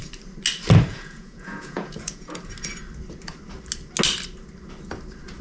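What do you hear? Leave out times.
Utility knife blade scraping and nicking at the plastic limiter caps on a chainsaw carburetor's mixture screws, cutting them down so the screws can turn farther. Irregular small clicks and scrapes, with a few sharper knocks scattered through.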